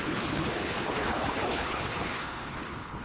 Rivedoux-Plage, France - The bridge beach
Recording of the small waves near the bridge of Ré.